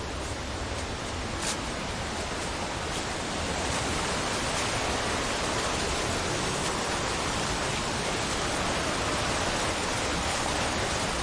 Riverside walking past waterfalls
Walking on rocky/shingle ground besides a small rushing river climaxing at a waterfall then walking back. Recorded near the Sgwd Yr Eira Waterfall in Wales, UK. Recorded with a Zoom H5 with an MSH-6 stereo mic on a calm winter afternoon.
crashing-water, field-recording, first-person, game-design, nature, pov, rapids, river, riverside, riverside-walk, rushing-water, stream, uk, Wales, walk, walking, water, waterfall